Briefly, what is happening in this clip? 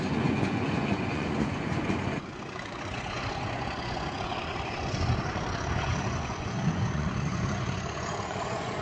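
English Electric Class 37 diesel locomotive pulling a rake of coaches away under power. Its V12 engine works hard, with a high whistle that climbs slowly in pitch as it gets going.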